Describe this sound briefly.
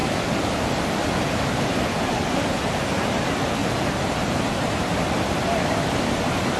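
Steady rush of white water pouring over a river dam's spillway, an even, unbroken wash of noise.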